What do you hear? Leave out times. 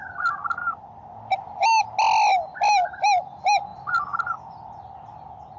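Male spotted dove (tekukur) giving its three-note 'kuk-3' coo, a lure call for dove hunting.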